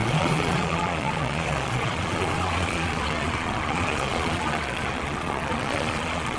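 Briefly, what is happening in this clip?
Steady rush of swimming-pool water, lapping and running.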